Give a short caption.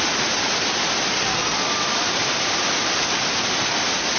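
Waterfall and a rocky stream cascading over boulders: a loud, steady rush of falling water.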